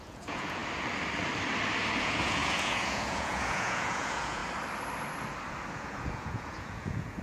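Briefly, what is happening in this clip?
A vehicle passing in street traffic.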